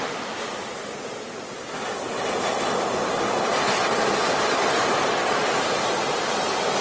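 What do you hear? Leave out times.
Ocean surf.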